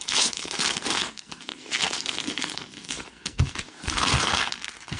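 Topps Heritage baseball card pack wrapper torn open and crinkled by hand, in several uneven bursts of rustling, with two soft low knocks about three and four seconds in.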